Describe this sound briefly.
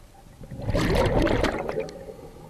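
Scuba regulator exhaust bubbles heard underwater as a diver breathes out.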